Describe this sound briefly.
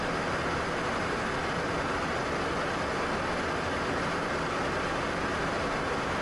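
Steady cockpit noise of a Cessna Citation business jet in the climb: an even rush of airflow and engine noise with a faint low hum beneath it.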